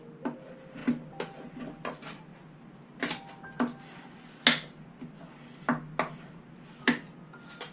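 Sharp metallic clicks and taps from hand tools working on a guitar neck, irregularly spaced, some leaving a brief ringing tone.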